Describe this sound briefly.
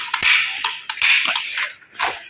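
Gunshots in a shootout, about eight sharp cracks fired in irregular quick succession, some in pairs.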